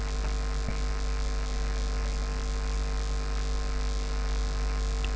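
Steady low electrical mains hum with a faint hiss, picked up by the microphone; one faint click about half a second in.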